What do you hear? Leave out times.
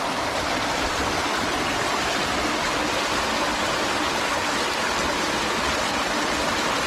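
Mountain stream running over smooth lava rock, small waterfalls splashing into rock pools with a steady rushing sound.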